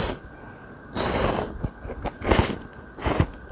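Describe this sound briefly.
Close-miked slurping of jjamppong noodles.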